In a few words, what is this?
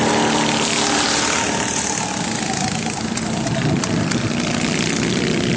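go-kart engine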